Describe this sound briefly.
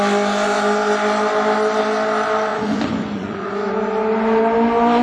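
Legend race car engine, a Yamaha 1200 cc four-cylinder motorcycle engine, running at speed on a short oval.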